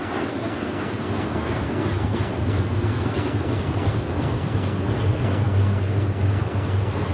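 Freight train rolling past at speed: a steady rumble of wheels on rail with a low hum, growing gradually louder.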